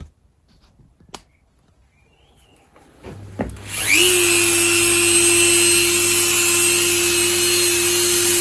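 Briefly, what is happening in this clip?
Dremel rotary tool with a cut-off disc grinding through the sprue of a cast aluminium skull.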